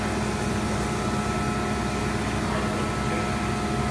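Industrial machine running with a steady hum and several constant tones over an even noise.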